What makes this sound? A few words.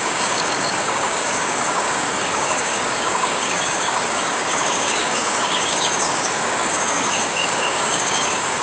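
birds and insects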